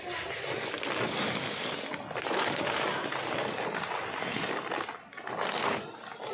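Rustling and crinkling of a woven plastic compost bag as it is gripped, lifted and shaken, with the leaf compost inside shifting.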